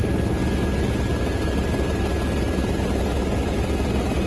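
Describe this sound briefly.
Helicopter in flight heard from inside the cabin: a loud, steady low drone of rotor and engine, with a thin steady whine above it.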